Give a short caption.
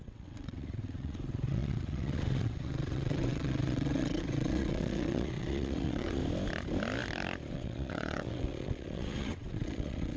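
Dirt bike engine running hard as it is ridden off-road, its note rising and falling as the throttle opens and closes.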